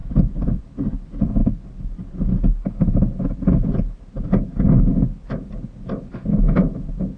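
Irregular thuds and knocks on corrugated steel roofing sheets as workers walk and work on them, several a second, quieter near the end.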